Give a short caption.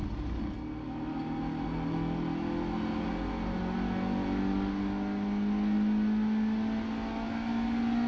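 Toyota MR2 race car engine heard from inside its cabin under racing load: the pitch climbs through each gear and drops back at the shifts.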